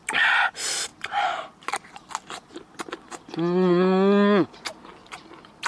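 A man eating crunchy, sour green mango dipped in chili salt. About half a second in comes a loud hissing suck through pursed lips, then crisp chewing clicks, then a drawn-out vocal "mmm" groan of about a second, rising slightly and then falling off.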